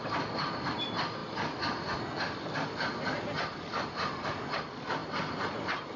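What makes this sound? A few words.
steam locomotive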